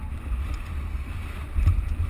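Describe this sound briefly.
BMW R1200GS Adventure's boxer-twin engine pulling up a steep, rocky hill climb, its pitch rising and falling with the throttle, under heavy wind buffeting on the camera microphone.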